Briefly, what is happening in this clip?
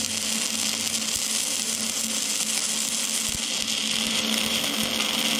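Shielded metal arc (stick) welding with a 7018 electrode at 80 amps on a Vulcan OmniPro 220.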